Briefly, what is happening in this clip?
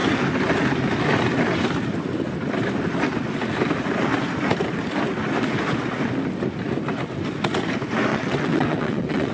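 Dog sled moving over snow: a steady rushing of the sled's runners on the snow, mixed with wind buffeting the microphone.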